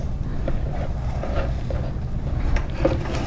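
Gloved hands squeezing and massaging chopped banana flower to work coconut oil through it: a faint, soft rustling and squishing with a few small ticks.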